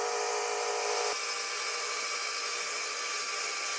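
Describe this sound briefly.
MK-101 wet tile saw with a water-cooled diamond blade, running and grinding through a strip of fused glass: a steady whine of several held tones over hiss.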